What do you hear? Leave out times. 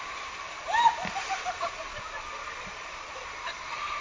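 Water running and splashing at the bottom of a water slide.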